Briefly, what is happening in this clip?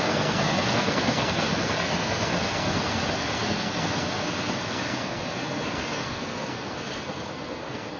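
Freight train cars, intermodal flatcars and double-stack container cars, rolling past: a steady, loud noise of steel wheels on the rails.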